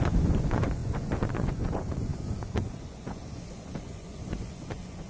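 Wind rushing and buffeting over the microphone of a motorcycle riding at road speed, with the bike's engine running underneath. The buffeting is heaviest in the first second or so, then eases.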